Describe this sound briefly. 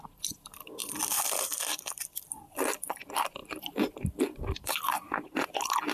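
Biting and chewing a flaky pastry egg tart: an irregular run of small crisp crunches.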